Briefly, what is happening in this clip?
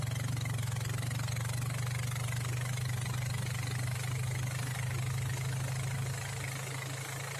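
Motorboat engine running steadily while towing, with rushing water and wind noise over it.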